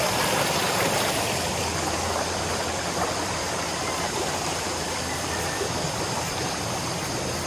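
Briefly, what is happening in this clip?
A shallow stream running over rocks: a steady rush and trickle of water.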